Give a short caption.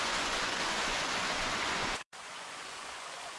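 Falling water pouring close by: a loud, even rush of water.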